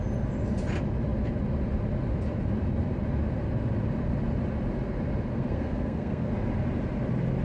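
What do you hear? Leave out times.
Steady low road and engine noise heard inside a car creeping along in slow traffic.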